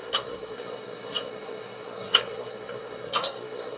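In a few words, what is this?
clock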